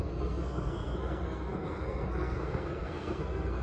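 Wind buffeting the microphone, a steady rushing noise that is heaviest in the low end.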